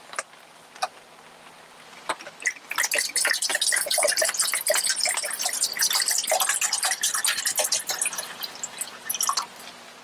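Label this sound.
wood fire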